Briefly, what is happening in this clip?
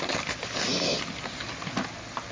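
Newspaper crinkling and rustling as a hand handles it in a plastic tub of live mealworms.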